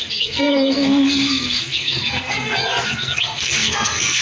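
A group of young chicks peeping constantly, many short high cheeps overlapping one another, with a lower drawn-out sound about half a second in that lasts about a second.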